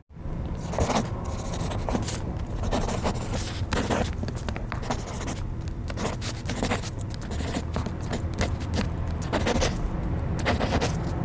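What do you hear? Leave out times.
A pen scratching on paper in quick, short strokes, the sound of drawing or writing by hand.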